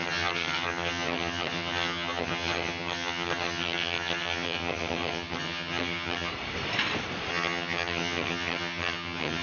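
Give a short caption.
JR Freight container flat wagons rolling past, with a steady rumble of wheels on rail and repeated clickety-clack as the bogies cross the rail joints.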